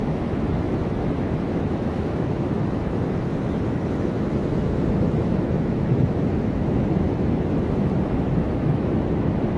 Chaikou Diving Area, Lüdao Township - Diving Area
Diving Area, sound of the waves
Zoom H2n MS +XY